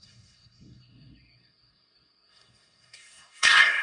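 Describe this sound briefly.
Hand work on the sheet-metal casing and parts of an old Fujitsu outdoor air-conditioner unit being dismantled.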